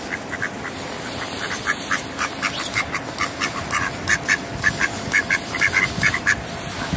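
Mallard ducks quacking in a quick series of short calls, sparse at first and coming thicker from about two and a half seconds in.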